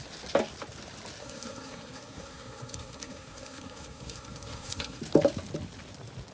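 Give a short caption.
Zwartbles sheep crowding a trough and eating rolled barley.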